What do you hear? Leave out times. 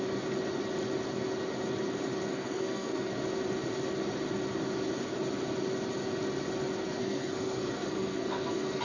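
Metal spatula stirring and scraping prawns in soy sauce around a wok, with a few sharp clinks of the spatula against the pan now and then, over a steady hiss and hum.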